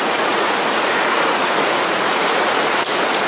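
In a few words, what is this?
rain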